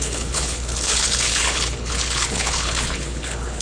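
Plastic wrapping crinkling and crackling in hands, with some tearing, as a shrink-wrapped box of trading cards is opened.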